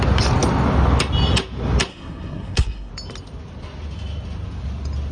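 A hammer striking metal about six times in the first three seconds, one blow ringing briefly and the last the loudest, over steady traffic noise that drops away after about two seconds.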